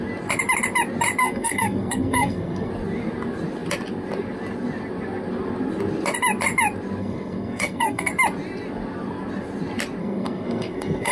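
Squeaky toy squeezed again and again, giving quick runs of short squeaks that dip slightly in pitch, in about four bursts, with a couple of single clicks between.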